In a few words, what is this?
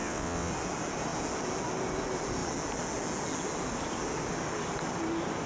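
wind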